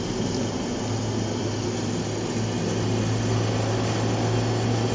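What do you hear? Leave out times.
Car engine and tyre road noise heard from inside the cabin while driving, a steady low hum with no breaks.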